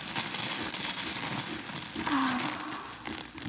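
Small scissors snipping into a rubbery, sand-filled hand-shaped squishy toy, with crinkling, rustling and small clicks as the toy is handled and cut over a bin.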